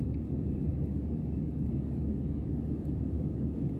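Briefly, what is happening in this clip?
Steady cabin noise of an Airbus A320-214 in its climb: the low rumble of its CFM56 jet engines and the rush of air over the fuselage, heard inside the cabin, even and unchanging throughout.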